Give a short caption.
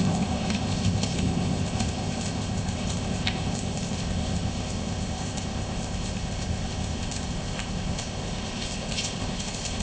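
Dumplings frying in oil in a nonstick pan, a steady sizzle over a low hum. A handful of sharp clicks of plates and utensils.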